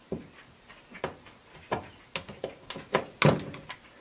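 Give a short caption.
A razor blade slitting PEX tubing to free a crimped-on brass fitting.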